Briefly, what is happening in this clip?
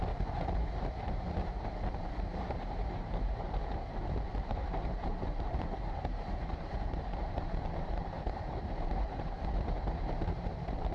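Suzuki GSX-R600 K7 inline-four engine running at road speed under wind and road rumble inside a road tunnel, its note shifting up and down slightly several times with the throttle.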